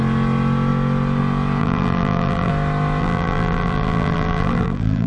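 Pickup truck engine running hard at high revs at highway speed, a steady, even note. Near the end the pitch drops sharply as the revs fall.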